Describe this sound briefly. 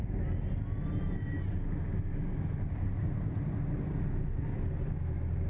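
Tuk-tuk engine running steadily while under way.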